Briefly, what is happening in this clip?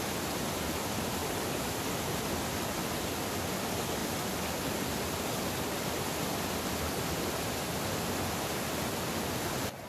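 Rushing water of a small mountain river, a steady rush.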